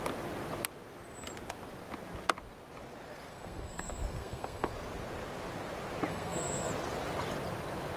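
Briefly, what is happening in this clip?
Sea surf breaking on rocks, heard from a distance as a steady rush, with scattered sharp clicks.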